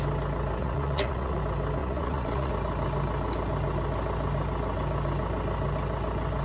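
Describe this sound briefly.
A diesel engine idling steadily, with a few sharp metal clinks from hitch and hose work at the back of a tractor.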